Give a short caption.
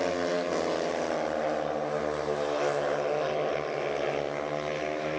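Speedway motorcycles racing flat out, their 500 cc single-cylinder methanol engines running at high revs with the pitch rising and falling through the bends.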